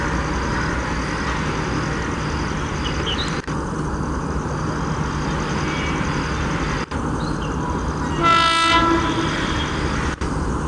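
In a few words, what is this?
train horn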